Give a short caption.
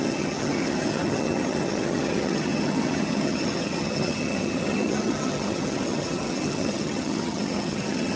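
Jet aircraft engine noise: a steady, unchanging rumble with a constant high-pitched whine over it.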